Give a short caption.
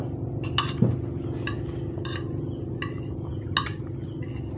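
Spoons clinking and scraping on ceramic plates and bowls in scattered sharp clicks as people eat, over a steady chorus of crickets and a low hum.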